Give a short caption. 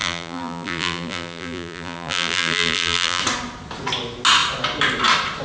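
Bolt and nut being handled and screwed into a 3D-printed plastic board. Quiet handling noise.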